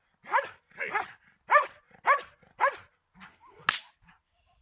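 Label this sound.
dog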